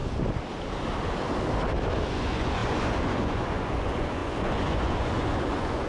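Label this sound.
waves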